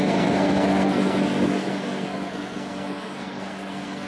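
A steady low hum with a hiss over it that slowly fades away.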